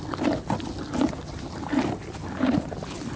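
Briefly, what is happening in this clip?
Horses snorting.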